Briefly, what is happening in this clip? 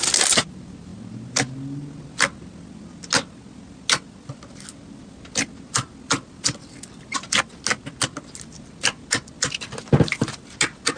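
Hands squeezing slime.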